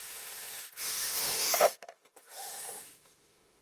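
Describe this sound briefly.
Electric drill boring holes through a plastic washing-machine pulsator.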